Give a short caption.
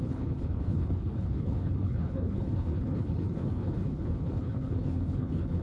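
Steady rumble and rush of jet engines and airflow inside a jet airliner's cabin, heard from a window seat over the wing in low-altitude flight.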